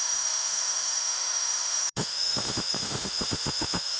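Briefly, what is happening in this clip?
Angle grinder running with a high whine, its abrasive disc grinding the steel knife blade with a steady rasp.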